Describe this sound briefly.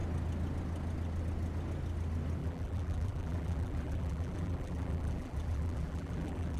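Steady low engine drone with a constant low hum under a rushing noise.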